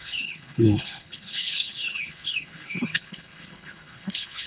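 Insects, crickets or cicadas, shrilling in a steady high-pitched drone, with a handful of short chirping bird calls over it. A brief low voice sound comes about a second in.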